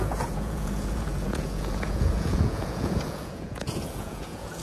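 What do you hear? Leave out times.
Four-wheel-drive ute engine running at low speed, its pitch shifting a few times, with wind and road noise.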